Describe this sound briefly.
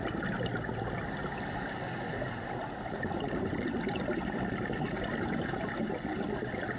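Scuba regulator breathing heard underwater through a camera housing.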